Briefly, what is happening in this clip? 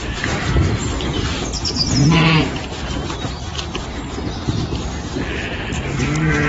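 Zwartbles ewes bleating.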